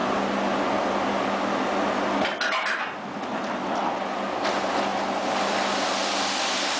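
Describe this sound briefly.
Free-fall lifeboat released from its launch ramp on a ship.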